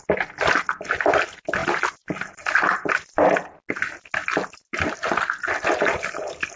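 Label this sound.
hand mixing food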